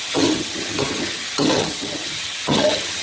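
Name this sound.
stir-frying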